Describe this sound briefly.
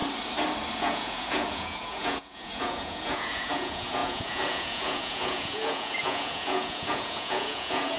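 LMS Princess Royal class 4-6-2 steam locomotive 6201 Princess Elizabeth standing with steam hissing steadily as it escapes around the cylinders.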